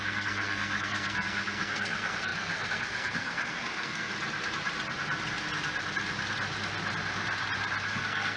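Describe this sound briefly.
Model Southern Pacific GS-4 steam locomotive No. 4456 running steadily with its train: an even mechanical running sound from its sound decoder and its wheels on the track, over a low hum.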